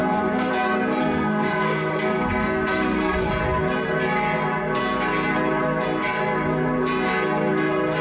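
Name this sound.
church bell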